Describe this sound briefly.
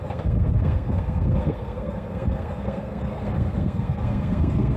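Meitetsu electric commuter trains rolling past at a distance, a steady noisy run of wheels on track, with the strongest sound low in pitch.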